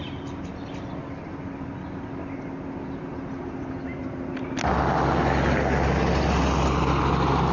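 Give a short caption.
Outdoor ambient sound of road traffic: vehicle engine noise swells and fades.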